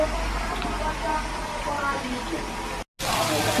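Steady hiss and hum of food cooking on a kitchen stove, with faint voices. It breaks off about three seconds in and gives way to a brighter hiss of food sizzling on a tabletop gas grill plate.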